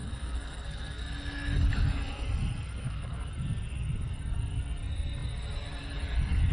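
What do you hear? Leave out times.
Wind buffeting the microphone in an uneven low rumble, with a faint hum from a small RC plane's electric motor and propeller passing overhead, and a thin steady high whine throughout.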